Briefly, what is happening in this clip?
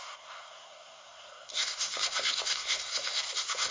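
A few knocks and short scrapes of utensils.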